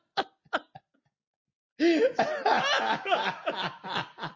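A woman laughing in short bursts. The laughter breaks off for about a second of dead silence, then comes back louder and fuller.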